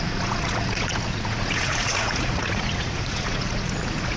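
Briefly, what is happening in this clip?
Sea washing over a beach of rounded pebbles: a steady rush of water with many small clicks of stones knocking together.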